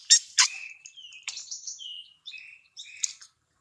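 A songbird singing: two sharp downward-sweeping calls about half a second and half a second in, the loudest sounds, then a string of short whistled notes at changing pitches that stops near the end.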